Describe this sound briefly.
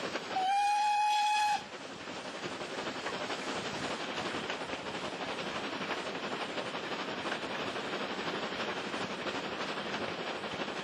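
GWR small prairie tank engine 4566 hauling its coaches, heard from a coach near the front: the steady running noise of the train on the rails.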